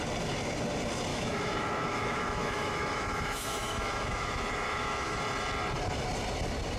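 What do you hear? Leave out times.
Diesel locomotive horn sounding several notes at once in three blasts, long, short, long, over the steady rumble and wheel clatter of a passing train.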